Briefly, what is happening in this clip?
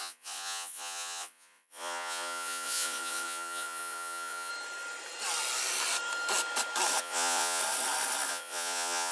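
Cordless drill boring a hole into a wooden tabletop with a large bit.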